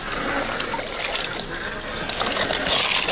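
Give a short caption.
Yikong YK4083 1/8 scale Ford Bronco RC crawler working over rock: its small electric drivetrain running.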